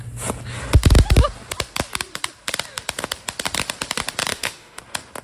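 Small ground firework going off: a few loud bangs about a second in, then a rapid, irregular run of sharp crackling pops that thins out near the end.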